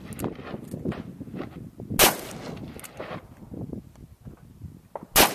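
Two single gunshots from a .44 Magnum handgun, about three seconds apart, each a sharp loud crack, with fainter knocks between them.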